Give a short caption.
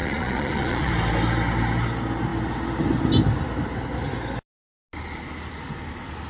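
Kubota DC-105X combine harvester's diesel engine working hard in deep mud: a light rhythmic ticking.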